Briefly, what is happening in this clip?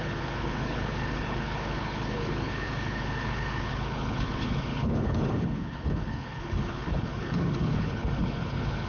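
A tractor's diesel engine running steadily at a constant speed.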